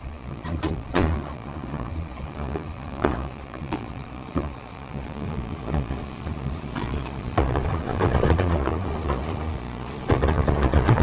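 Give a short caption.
Rear-loading garbage truck at work: the diesel engine runs and revs up as the hydraulic cart tippers and packer operate, with repeated clanks of carts and metal against the hopper.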